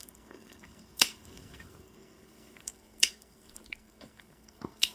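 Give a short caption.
Close-miked wet chewing of sauce-covered chicken and corn.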